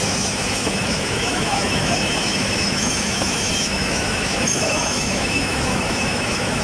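Double end tenoner running steadily while MDF cabinet panels are fed through it: a constant rushing machine noise with faint high whines.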